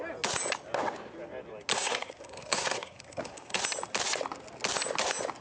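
A 10.5-inch 5.56 AR rifle firing through a short 3D-printed Inconel Silencer Central Banish Speed K suppressor: about eight single suppressed shots at an uneven pace. The speaker calls the shots super quiet, and the suppressor is rated under 140 decibels on this barrel length.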